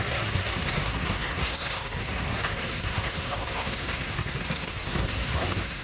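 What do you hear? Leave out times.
Food sizzling in a frying pan over a portable gas stove, with the burner's steady hiss.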